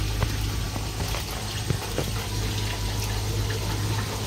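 G scale model locomotive running on garden track: a faint steady electric-motor hum with a few light clicks of wheels on the rails.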